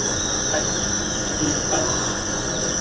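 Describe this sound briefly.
Steady, high-pitched insect chorus over a low, even rumble.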